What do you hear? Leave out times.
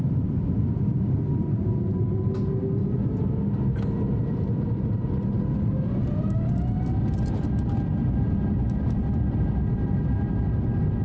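Airbus A350-900's Rolls-Royce Trent XWB engines heard from inside the cabin, spooling up to takeoff thrust.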